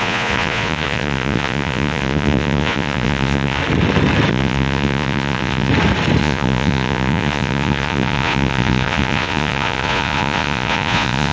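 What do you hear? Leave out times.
Steady rain falling on a wet field, with a Sonalika DI-50 tractor's diesel engine running under load as it pulls a tillage implement.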